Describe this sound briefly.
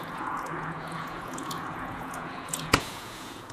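Knife and fork cutting through the crust of a roasted beef rib on a metal roasting tray.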